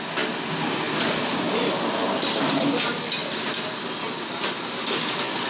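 Bottle packaging line running: a steady mechanical din from the conveyor and seal-and-shrink machine, with irregular knocks and clatter from plastic water bottles being pushed along, busiest a little before halfway through.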